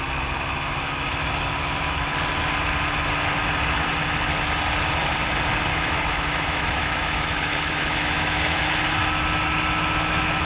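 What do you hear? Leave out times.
Ultralight trike's engine and propeller running at high power.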